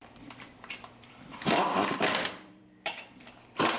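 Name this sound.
impact wrench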